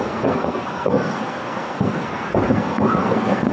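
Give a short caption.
Aerial firework shells bursting at a fireworks display.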